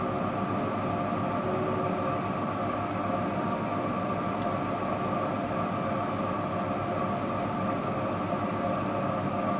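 A steady background hum with several constant pitches and a faint hiss, unchanging throughout.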